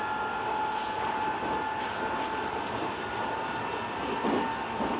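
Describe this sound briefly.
Running sound inside a Nagoya Municipal Subway N3000-series electric train car: the traction motors' whine climbs steadily in pitch as the train gathers speed, over wheel-on-rail rumble.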